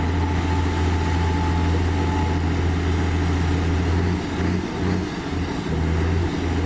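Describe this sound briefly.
Heavy diesel construction machinery running, a loud deep engine drone that drops away briefly and comes back several times.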